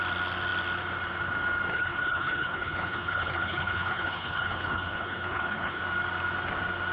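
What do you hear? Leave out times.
Old farm tractor engine running at a steady speed while towing a bench wagon.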